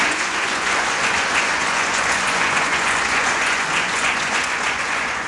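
Audience applauding, a dense, steady round of clapping that dies away near the end.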